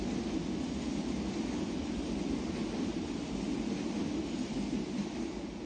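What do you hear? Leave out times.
Electric commuter trains in an underground station: the low rumble of a train moving along the platform.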